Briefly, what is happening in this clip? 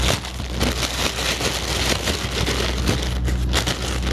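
A clear plastic bag crinkling and crackling as it is handled, with many sharp crackles in quick succession, over a faint steady low hum.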